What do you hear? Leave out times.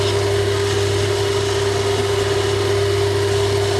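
Wood lathe motor running steadily with a constant hum while a skew chisel cuts the spinning wooden spindle.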